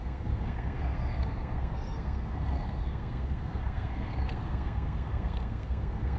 Entrada a la dársena de Fuengirola a las 6.45 de la mañana/ entry to the Fuengirola dock at the 6:45 am
18 July 2012, 06:45